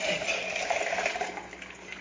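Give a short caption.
Kalsi manual lever-press juicer squeezing a half pomegranate.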